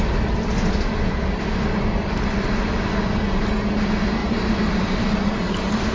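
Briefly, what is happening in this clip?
Swollen creek water rushing steadily, an even wash of noise with a low steady hum beneath it.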